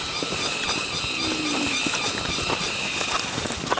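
Soft, irregular footsteps of several people walking in sandals on a dirt path through grass, over a steady high-pitched background buzz, with a sharper click near the end.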